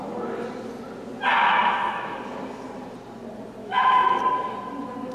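German Shepherd giving two loud barks, about two and a half seconds apart, each trailing off in the hall's echo.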